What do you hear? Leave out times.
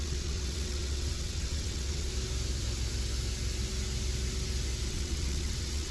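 Steady, unchanging low hum with a hiss above it, the sound of a machine running, with no break or change in pitch.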